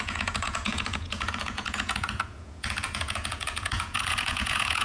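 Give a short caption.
Typing on a Keychron K2 V2 mechanical keyboard with tactile Gateron Brown switches.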